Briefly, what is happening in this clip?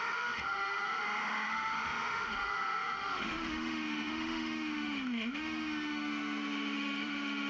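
2005 Yamaha R6's 600 cc inline-four engine running at high revs on a racetrack.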